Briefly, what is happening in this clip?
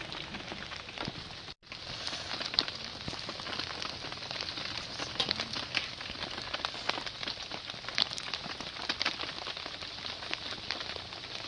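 Steady rain falling.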